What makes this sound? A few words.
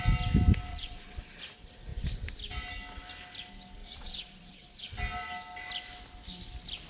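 bell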